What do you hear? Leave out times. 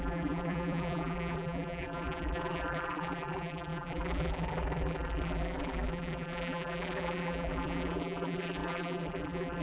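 Eurocopter AS 350 Écureuil helicopter flying with a water bucket slung underneath: steady rotor beat and turbine sound.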